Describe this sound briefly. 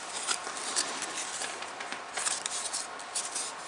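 Light clicks and rubbing as small plastic camcorder parts are handled: the Canon Vixia HG20's body and its opened LCD screen housing.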